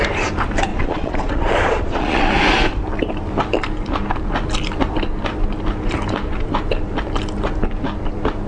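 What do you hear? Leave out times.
Close-miked eating of spicy marinated whole shrimp: biting and chewing through the shells, with a dense run of small wet clicks and crunches, over a faint steady hum.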